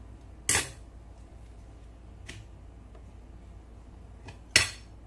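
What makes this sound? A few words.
kitchenware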